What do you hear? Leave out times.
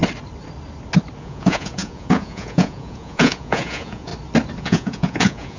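A pen tip scratching and pressing on the thin plastic bottom of an upturned tub. It makes an irregular string of sharp clicks and scratches as the plastic flexes under the hand.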